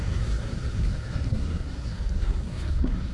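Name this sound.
street traffic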